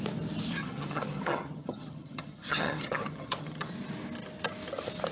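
Cubes of sponge cake being handled in a metal mixing bowl, with scattered light knocks and scrapes of kitchenware against the bowl.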